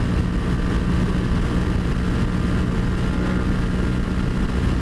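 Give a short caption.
Yamaha XSR700's 689 cc parallel-twin engine pulling hard at speed under heavy wind noise.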